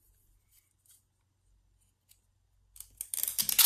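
Clear plastic adhesive tape being pulled off the roll: a loud, fast crackling that starts about three seconds in and grows louder.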